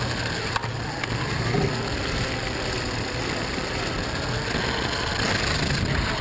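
Onboard sound of a 1/24 scale slot car running laps on a slot track: the steady mechanical buzz and rattle of its small electric motor, guide and tyres running along the track, with a couple of sharp clicks about a second in.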